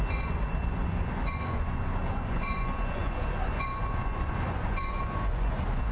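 Coaster F40PHM2-C diesel locomotive arriving at the platform with a steady low engine rumble. A bell rings about once a second.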